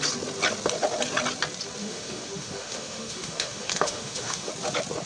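Wooden spatula stirring thick frying chilli sambal with petai belalang seeds in a nonstick wok: a gentle sizzle with scattered short scrapes of the spatula across the pan.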